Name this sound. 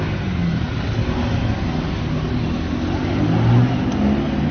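road traffic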